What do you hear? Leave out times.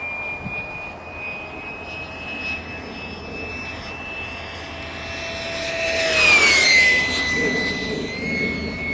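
Electric ducted fan of a Yellow Aircraft Stingray RC jet whining at high throttle, slowly rising in pitch as it approaches.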